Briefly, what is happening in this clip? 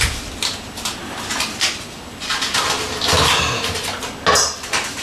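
Blue painter's tape being peeled off the roll and pressed around the rim of a ceiling light fixture: irregular short rasps, crinkles and taps of tape and handling.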